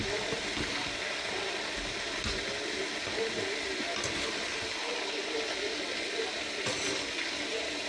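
Noodles sizzling in a hot frying pan as they are stir-fried and tossed. A few sharp clicks of the utensils against the pan.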